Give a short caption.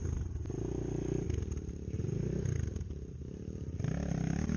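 Chinese enduro motorcycle engine revving under throttle while riding.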